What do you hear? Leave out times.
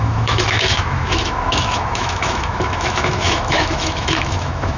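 Small survival-kit items being handled and packed into a water bottle: irregular clicks and taps of small plastic and metal pieces, with light rustling of little plastic packets.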